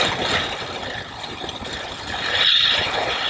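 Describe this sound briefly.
BMW S1000XR's inline-four engine running at speed on a track lap, its note dipping and rising again with the throttle. Heard from a camera on the bike, with wind buffeting the microphone in several loud gusts.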